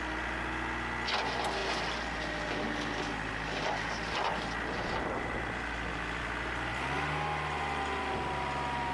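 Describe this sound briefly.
John Deere 970 compact tractor's three-cylinder diesel engine running steadily.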